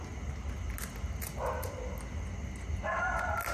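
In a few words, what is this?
dog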